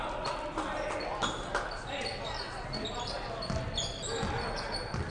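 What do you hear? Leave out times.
A basketball bouncing on a hardwood gym floor during play, with players' and spectators' voices calling out over it, echoing in a large hall.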